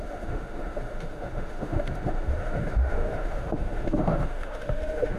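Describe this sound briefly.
Underwater sound heard through an action camera's waterproof housing: a steady muffled rumble of moving water with scattered sharp clicks and crackles, and a few faint wavering tones that slide up and down.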